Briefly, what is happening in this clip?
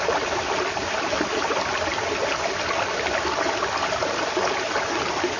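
River water flowing and rushing steadily.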